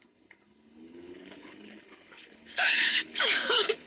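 A woman crying, breaking into two loud sobs in quick succession near the end after a quieter stretch.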